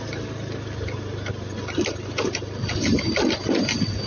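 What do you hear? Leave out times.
Car driving over a rough, unpaved dirt road: a steady engine hum under irregular knocks and rattles as the car jolts over the bumps.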